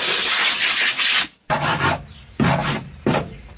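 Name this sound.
spray gun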